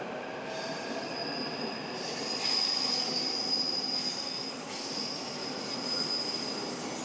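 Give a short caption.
Tokyo Waterfront Area Rapid Transit 70-000 series electric train rumbling into the platform and slowing.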